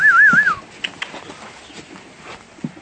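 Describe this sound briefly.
Wavering, warbling whistles.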